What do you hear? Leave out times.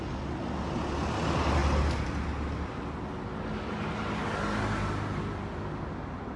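Street traffic: road vehicles driving past.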